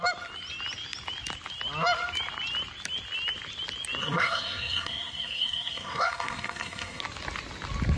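A goose honking four times, about two seconds apart, over a steady run of small high rising peeps. A low rumble comes in near the end.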